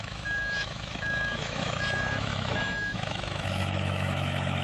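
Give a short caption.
Heavy vehicle engine running steadily.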